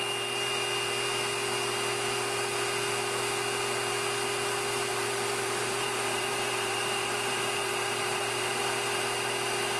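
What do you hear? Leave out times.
Cue lathe and live-tooling spindle motor running steadily with a mechanical whine while the cutter machines the bore for the joint pin in a cue.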